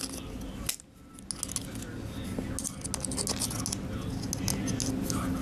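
Small clicks and clinks of pliers and plastic and metal parts being handled while an RC car's wheel and hub are refitted, the sharpest about half a second in and near the end, over a low steady hum.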